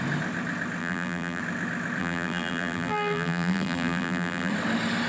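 Off-road vehicle's engine running and revving up twice as it works through a deep mud bog. A short horn toot about three seconds in is the loudest sound.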